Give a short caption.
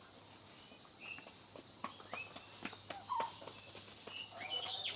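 Steady, high-pitched drone of insects.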